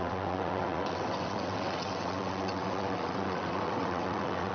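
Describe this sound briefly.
Gas wok burner running loudly, with a steady hum underneath.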